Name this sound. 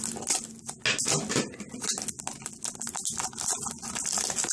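plastic wrapper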